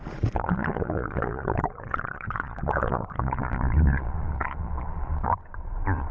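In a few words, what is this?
water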